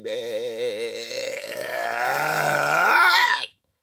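A voice singing a long, wavering note with heavy vibrato. It swells louder towards the end and cuts off suddenly a little before the end.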